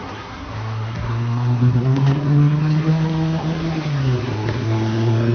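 A car engine running, growing louder from about half a second in. Its pitch rises, drops briefly about three and a half seconds in, then climbs again.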